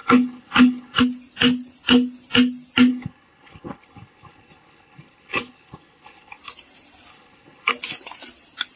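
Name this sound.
striking knocks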